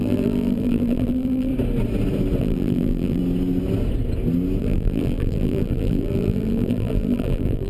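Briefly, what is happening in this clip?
Mazda RX-7's 13B rotary engine heard from inside the cabin, revving up and down through the gears at full effort on a dirt course.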